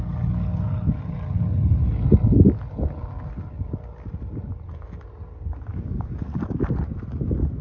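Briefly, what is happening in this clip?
Footsteps crunching on gravel in an irregular walking rhythm, with wind buffeting the microphone.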